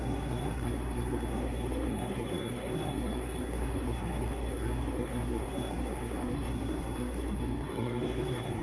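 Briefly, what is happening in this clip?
Radial compressor (side-channel aeration blower) running: a steady electric-motor hum under a constant high whine.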